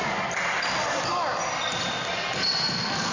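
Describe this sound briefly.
A basketball being dribbled on a hardwood gym floor during a pickup game, with repeated thuds echoing in a large hall.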